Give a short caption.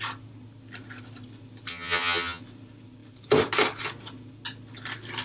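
Kitchen knife chopping cooked bacon on a plastic cutting board.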